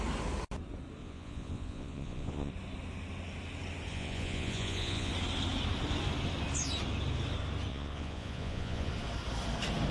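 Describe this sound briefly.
Heavy diesel trucks climbing a bridge incline close by, their engines pulling hard under load, with a steady rumble and tyre noise from the passing traffic.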